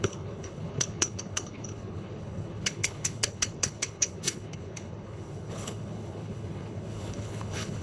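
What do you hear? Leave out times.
Light clicks and taps of a paint mixer's thin metal shaft being handled against a small glass.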